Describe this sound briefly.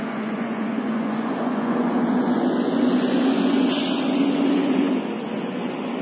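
Street traffic.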